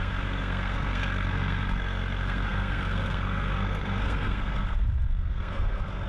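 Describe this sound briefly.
Tractor engine running steadily under load in the field.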